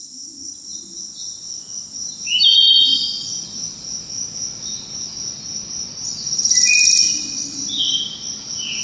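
Insects trilling steadily in a high, pulsing tone, with a bird's short calls loudest about two and a half seconds in and several more in the second half.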